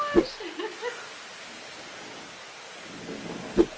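Steady outdoor hiss of wind and water on a ship's deck, with a short knock near the end.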